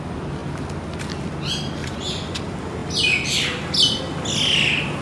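A bird calling: about five short, high calls that slide downward in pitch. The first two are faint, and the last three, a little later, are louder.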